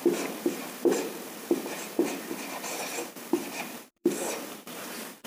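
Felt-tip marker writing on a whiteboard: a run of faint, short pen strokes, about two a second.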